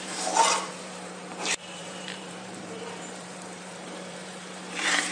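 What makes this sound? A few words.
stirring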